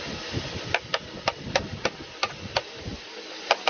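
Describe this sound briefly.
A small hammer tapping on the metal back plate of a snail-type car horn: about a dozen light, sharp metallic taps in two short runs.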